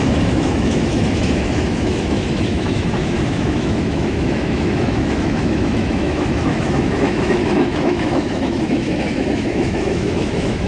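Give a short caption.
Freight train of tank cars and covered hoppers rolling past: a steady rumble of steel wheels on rail with a rhythmic clickety-clack.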